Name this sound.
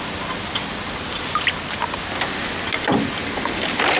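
fish splashing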